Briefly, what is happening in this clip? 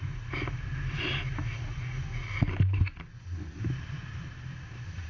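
Wind buffeting the microphone on the deck of a heeled sailboat in 18–22 knot wind, over the rush and splash of water along the hull. A few louder surges of spray come through.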